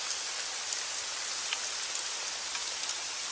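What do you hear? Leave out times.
Steady rain: a dense, even hiss with many small, sharp drop ticks scattered through it.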